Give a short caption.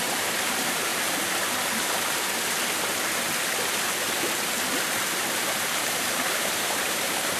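Mountain stream babbling and splashing as small cascades pour over rocks into a shallow pool, a steady rush of water.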